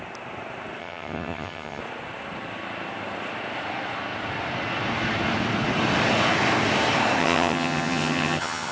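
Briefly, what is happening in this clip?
Jet airliner engines on the runway, heard in several cuts.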